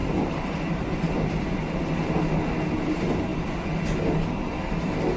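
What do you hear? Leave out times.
KA Kaligung passenger train running along the line, heard from the rear of the train: a steady rolling noise of steel wheels on rail, broken by irregular clicks and knocks as the wheels pass over rail joints.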